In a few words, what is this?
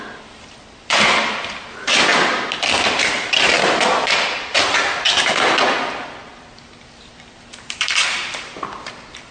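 duct tape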